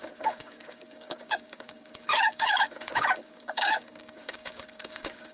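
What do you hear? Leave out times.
Eating sounds from someone chewing a burrito: wet chewing and mouth clicks in irregular bursts.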